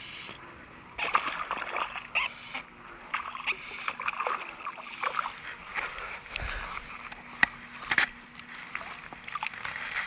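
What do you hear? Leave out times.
Irregular rustling, clicks and small splashes as a small bass is played in, landed by hand and unhooked at the water's edge, with footsteps on grass. A steady high-pitched tone runs underneath.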